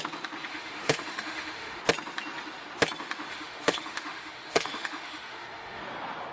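Seven gunshots fired one at a time at a steady pace, about a second apart, each a sharp crack, as a shooter works through targets on a shooting course.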